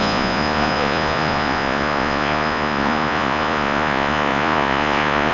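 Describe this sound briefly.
Electric trolleybus on overhead wires.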